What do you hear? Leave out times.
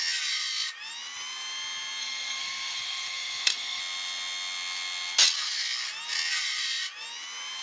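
Homemade automatic bandsaw blade sharpener grinding a Wood-Mizer silver tip sawmill blade.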